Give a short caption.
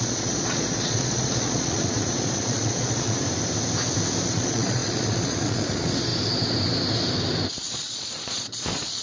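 R22 refrigerant hissing out of the refrigeration compressor's service valve, a steady high-pitched hiss from gas escaping past a loose valve core while the core is tightened.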